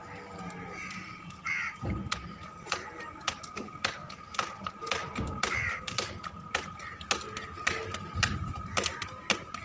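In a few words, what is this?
dough slapping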